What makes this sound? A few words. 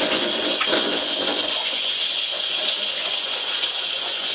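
running tap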